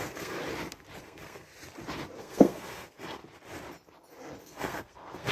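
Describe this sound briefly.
Irregular knocking and scraping of someone climbing on a trailer and working inside a semi-truck sleeper cab.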